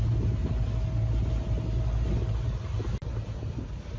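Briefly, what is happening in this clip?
A motorboat's engine running steadily, a low continuous hum.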